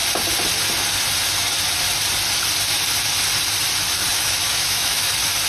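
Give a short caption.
Onion paste sizzling steadily as it fries in hot oil in an aluminium kadai over a low-to-medium flame.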